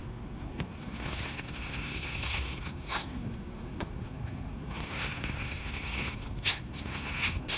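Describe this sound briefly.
A knife blade shaving thin layers off a bar of dry, crumbly soap, with a crunchy scraping sound.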